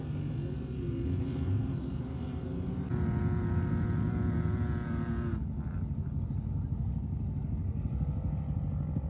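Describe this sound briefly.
Car engines revving hard, their pitch climbing and dropping over and over, with more than one engine running at once. A steady engine drone continues underneath.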